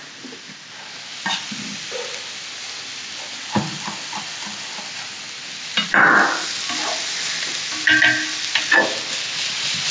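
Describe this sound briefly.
Chef's knife chopping cooked chestnuts on a wooden cutting board.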